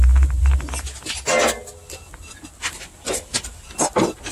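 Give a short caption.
Freshly poured smelting slag cooling in a conical pour mold, crackling with sharp, irregular ticks and clicks as it cracks and shrinks.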